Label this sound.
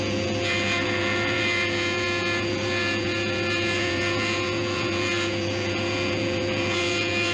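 dust extractor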